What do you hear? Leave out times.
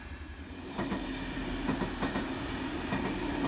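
DB Class 612 diesel multiple units running past a station platform, engines giving a deep rumble with wheels clacking over the rails.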